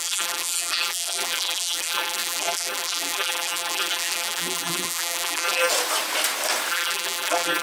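A utensil stirring and mashing vegetables in a cooking pot for Haitian legume: irregular scraping strokes over a steady sizzle, with a couple of dull knocks.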